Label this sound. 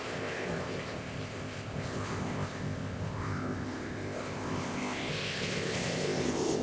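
race car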